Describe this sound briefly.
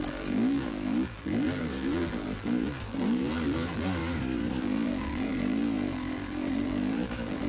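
Motorcycle engine running and revving.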